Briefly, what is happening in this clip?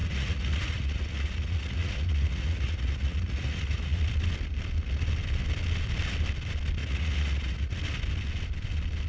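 Kawasaki Versys 1000's inline-four engine running steadily at cruising speed on a dirt road, under a continuous rush of wind noise.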